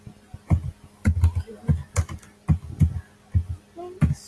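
Typing on a computer keyboard: a run of irregularly spaced key clicks.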